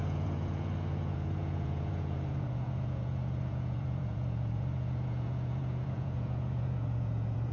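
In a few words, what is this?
car engine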